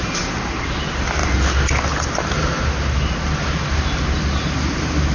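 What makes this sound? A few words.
hub motor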